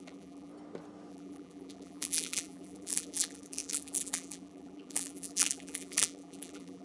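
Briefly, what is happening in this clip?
Garlic cloves being peeled with a small paring knife: the dry papery skin crackles and tears in short, scratchy bursts, over a steady low hum.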